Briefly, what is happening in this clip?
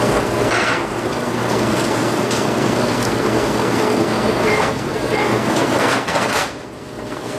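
Bakery dough sheeter running with a steady machine hum, over scattered knocks and clatter of dough work.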